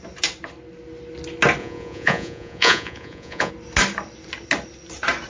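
A series of separate sharp clicks and knocks from a wok being handled on a gas stove, irregularly spaced about half a second to a second apart.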